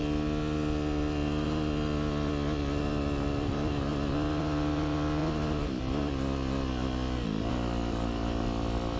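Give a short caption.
Yamaha YZ250F single-cylinder four-stroke dirt bike engine running on the trail, its pitch shifting as it is ridden through the gears.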